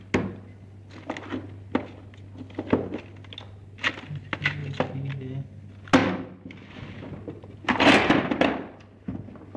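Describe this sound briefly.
Irregular knocks and clicks, a dozen or so scattered through.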